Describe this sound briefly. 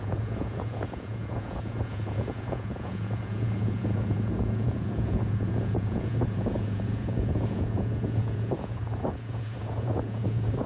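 Outboard motor running steadily at speed, a steady low drone, while the boat tows a banana boat. Wind buffets the microphone and the wake churns behind.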